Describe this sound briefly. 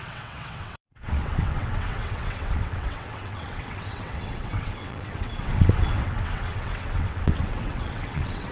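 Outdoor field ambience: wind rumbling on the microphone over a steady hiss.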